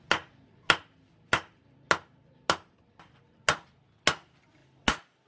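Hand hammer striking a chainsaw-bar-steel knife blade on a small steel post anvil while forging it: about ten sharp blows at a steady pace of a little under two a second.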